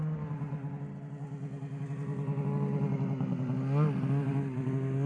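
Snowmobile engine idling steadily, blipped twice with short rises in pitch about three and a half seconds in and near the end.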